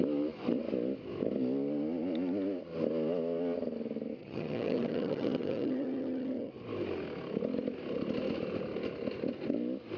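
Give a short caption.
GasGas enduro dirt bike engine revving up and down again and again as the rider opens and shuts the throttle on a forest trail.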